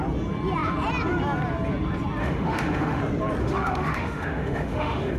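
Scattered distant voices of spectators and players calling out at a youth baseball game, with one sharp knock about halfway through.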